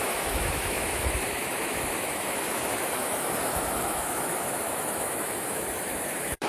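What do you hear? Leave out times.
Steady rushing of water, like a mountain stream running out of sight, with a few faint low wind bumps on the microphone.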